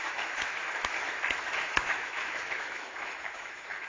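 Congregation applauding in a hall, with single sharp claps standing out about twice a second; the applause fades away near the end.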